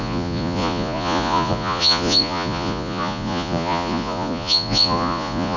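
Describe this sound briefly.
A small songbird calling in a quiet forest.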